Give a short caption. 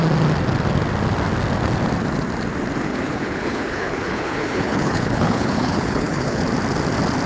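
Wind rushing past the onboard camera of a Firstar 2000 V2 RC FPV glider in flight, with a low hum that rises and falls in pitch several times.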